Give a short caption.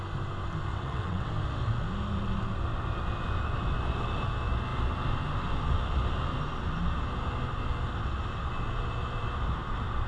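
Honda Navi's small single-cylinder engine running at road speed, under a steady rush of wind and road noise on an action-camera microphone.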